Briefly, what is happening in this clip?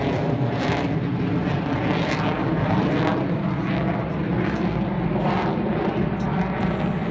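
F-22 Raptor's twin Pratt & Whitney F119 turbofans during a slow, high-angle-of-attack pass: loud jet noise that sweeps in pitch as the jet passes.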